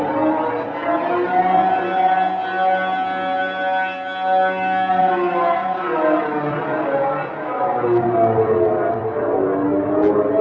Sound effects > Other mechanisms, engines, machines
Ominous air raid siren created using VSTs and effects: a long note of a few brass and wind instruments made in Mixcraft and then heavily edited with effects in Goldwave and Audacity
air, horror, ominous, raid, siren